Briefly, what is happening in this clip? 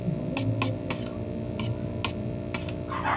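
A metal spoon clicking and scraping against a ceramic plate while eating porridge.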